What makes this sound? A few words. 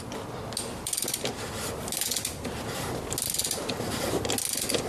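torque wrench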